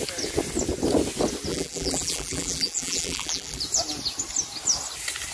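Irregular footsteps and rustling on grass as a pair of oxen is walked along, with small birds chirping in quick falling notes in the background.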